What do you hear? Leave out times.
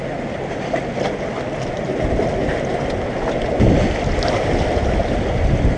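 Wind buffeting the microphone in low gusts over a steady wash of sea against breakwater rocks.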